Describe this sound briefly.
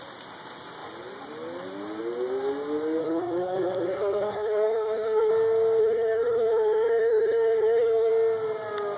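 Outdoor tornado warning siren winding up to a steady wail.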